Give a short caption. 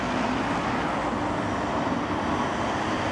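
Steady road traffic noise on a city street, with cars passing continuously.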